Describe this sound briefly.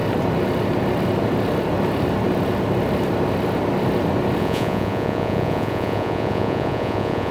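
Daimler/Detroit Diesel DD13 engine of a 2017 MCI J4500 coach heard from inside the cabin, idling steadily while the coach stands still.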